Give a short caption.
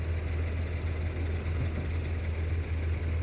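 Diesel bus engine idling steadily, a deep even hum with no change in speed.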